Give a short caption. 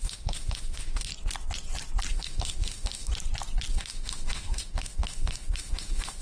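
A cat licking a squeeze-tube treat held to its mouth, close to a microphone.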